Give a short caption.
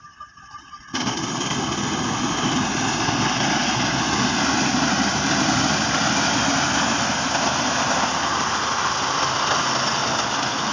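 Fiat 480 tractor's diesel engine running steadily with its front-mounted wheat reaper cutting the standing crop.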